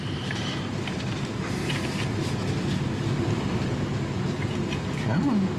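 Light metal clicks and taps as a motorcycle footpeg is worked onto its peg holder by hand, a few near the start and about one and a half seconds in, over a steady hum. A short low vocal sound rises and falls about five seconds in.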